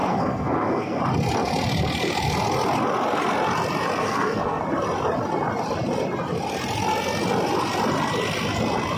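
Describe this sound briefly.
Mahindra 275 DI two-wheel-drive tractor's three-cylinder diesel engine running steadily under load, hauling a trolley loaded with soil through mud, with a high whine that wavers slowly in pitch.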